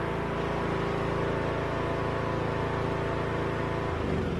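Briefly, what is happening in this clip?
Troy-Bilt riding lawn mower's engine running steadily.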